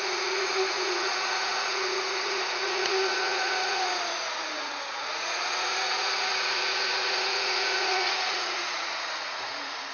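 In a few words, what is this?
router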